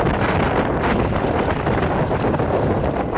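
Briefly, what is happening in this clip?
English Electric Class 37 diesel locomotive running under way, its V12 engine heard steadily from the coach behind, with heavy wind buffeting on the microphone.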